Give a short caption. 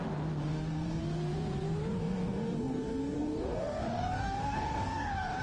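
FPV quadcopter's brushless motors whining, the pitch following the throttle.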